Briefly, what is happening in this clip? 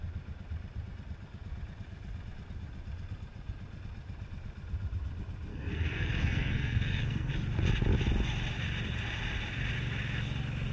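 Honda CX500 V-twin engine heard from the rider's helmet camera while riding, with wind rushing over the microphone. The first stretch is quieter.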